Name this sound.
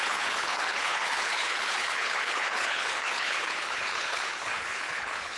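audience applause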